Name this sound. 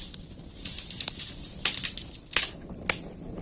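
campfire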